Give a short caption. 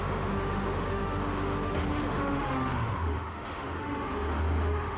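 The 10.5-litre inline-six diesel engine of a 1998 Ford LT9513 dump truck runs steadily while it drives the hydraulic hoist that raises the dump bed.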